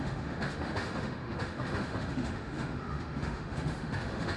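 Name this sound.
train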